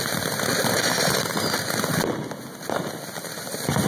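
Ground fountain firework spraying sparks with a dense crackling hiss that thins about halfway through, leaving a few sharp pops.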